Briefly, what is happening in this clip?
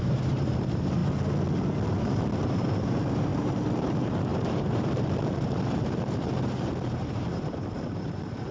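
Crate Sportsman dirt-track car's V8 engine heard from inside the cockpit, running steadily with a few brief rises in pitch.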